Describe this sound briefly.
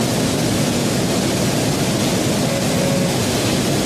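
Steady hiss of room background noise.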